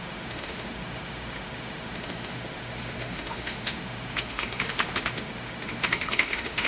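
Keystrokes on the Amiga 2000's keyboard typing a shell command: a few scattered key presses at first, then a quick run of typing from a little past halfway, over a steady low hum.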